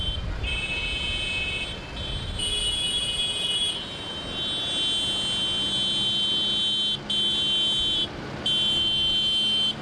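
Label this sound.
tractor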